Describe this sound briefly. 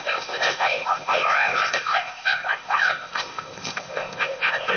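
Several women's voices chattering and laughing, the words unclear.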